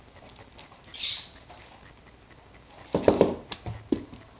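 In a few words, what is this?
dog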